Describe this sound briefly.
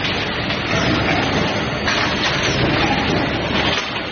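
Automatic hex nut forging line running: a loud, steady, dense clatter of machinery with many fine ticks and rattles.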